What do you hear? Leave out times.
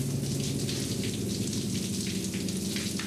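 Shower water spraying steadily, a continuous hiss, with a low droning hum of several steady tones underneath.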